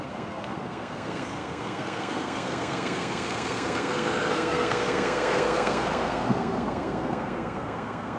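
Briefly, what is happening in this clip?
A steady rush of wind and water. Over it a distant engine passes.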